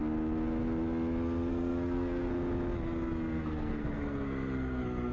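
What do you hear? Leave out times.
KTM EXC 450's single-cylinder four-stroke engine, through an Akrapovič exhaust with the dB-killer removed, pulling at full throttle in third gear.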